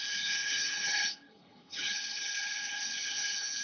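Surgical power wire driver driving a 0.062-inch pin (Kirschner wire) across a tibial osteotomy into bone: a steady whine with hiss that stops about a second in, pauses briefly, and starts again.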